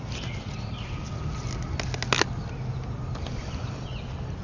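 Broadleaf plantain leaves rustling and snapping as they are picked by hand, with a short cluster of crisp snaps about two seconds in. Faint bird calls sound in the background over a low steady hum.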